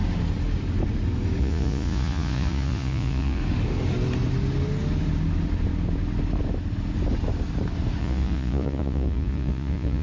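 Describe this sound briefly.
A motor vehicle's engine running hard under a dense low rumble.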